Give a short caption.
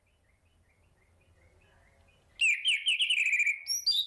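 Orange-headed thrush (anis merah) singing: loud, rapid runs of varied whistled notes and trills, delivered in several bursts with short pauses between them.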